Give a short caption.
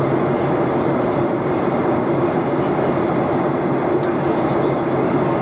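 Steady cabin noise inside a Boeing 737-800 in flight: the constant rumble of its CFM56 jet engines and the rush of air over the fuselage, with a faint steady whine above it.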